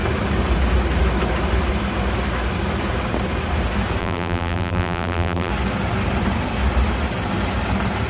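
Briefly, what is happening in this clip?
A steady low hum of a running motor or engine.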